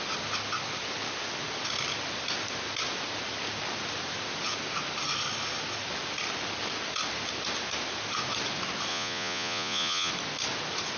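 Scissors cutting slits: scattered short, sharp snips and clicks, a few at a time with a small cluster near the end, over a steady background hiss.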